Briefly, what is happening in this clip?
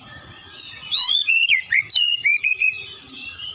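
Oriental magpie-robin (kacer) singing loudly.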